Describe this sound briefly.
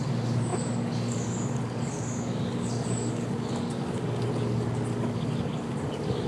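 Ducklings peeping.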